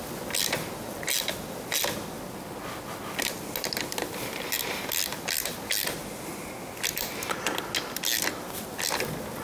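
Hand ratchet clicking faintly in short, irregular bursts, about two a second, as a socket runs down the bolts of an outboard's thermostat cover.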